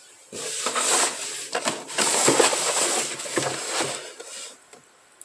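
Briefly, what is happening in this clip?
Cardboard shoebox being handled and turned in the hands.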